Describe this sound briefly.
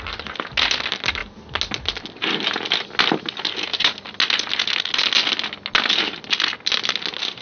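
Loose river rocks clattering and clacking against one another and scraping on concrete as they are picked up by hand and dropped back onto a rock bed, in irregular handfuls of sharp clicks.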